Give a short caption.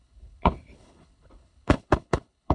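Six semi-automatic pistol shots.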